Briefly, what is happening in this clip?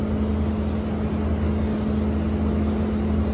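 Steady machine hum with a constant low tone over a faint background hiss.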